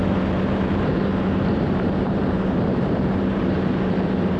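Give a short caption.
Paratrike's paramotor engine and propeller running steadily in flight.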